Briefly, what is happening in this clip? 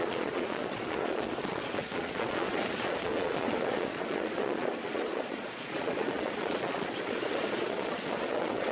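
Passenger train coach running along the track at speed: a steady rush of wheels on rails and wind at the open door.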